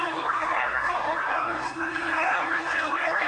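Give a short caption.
A continuous din of overlapping voices: a kennel of excited sled dogs yelping and barking as they are hitched to a four-wheeler, mixed with people chattering, over a steady low hum.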